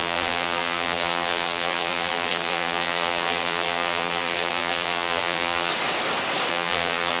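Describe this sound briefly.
Hard rain falling into a swimming pool, countless drops hitting the water surface in a steady, dense hiss.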